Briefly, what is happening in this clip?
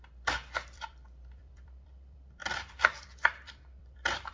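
Chef's knife chopping a white onion on a wooden cutting board.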